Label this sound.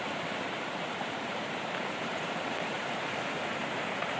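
rain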